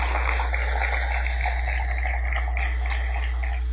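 Congregation applauding in praise, a dense patter that slowly fades away, over a steady low electrical hum.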